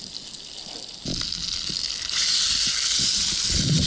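Butter frying in a pan on a camp stove: the sizzle swells suddenly a little past two seconds in, with a few soft knocks from handling.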